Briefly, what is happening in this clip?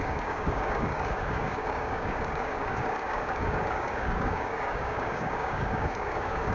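Steady wind noise on an action camera's microphone from riding a bicycle fast.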